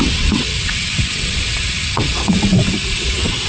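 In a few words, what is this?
paint cans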